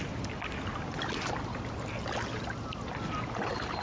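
Kayak moving along a calm creek: water lapping and dripping around the hull, with short sharp splashes and clicks scattered through.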